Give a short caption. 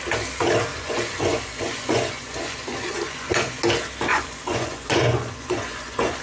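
Steel spoon scraping and knocking against a kadai while drumstick-and-tomato curry is stirred to mix in chilli powder, salt and garam masala, with a faint sizzle from the pan.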